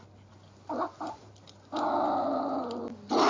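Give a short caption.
Sable vocalizing.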